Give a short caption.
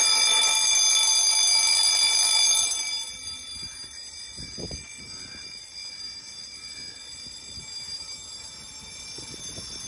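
Level crossing alarm: a twin-gong electric bell ringing continuously.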